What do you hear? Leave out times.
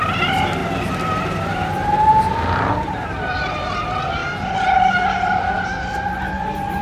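Vehicle noise: a sustained, wavering high squeal over a low engine rumble, varying in pitch.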